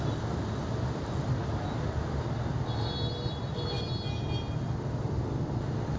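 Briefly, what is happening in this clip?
Steady low rumble of street traffic, broken by two short silences.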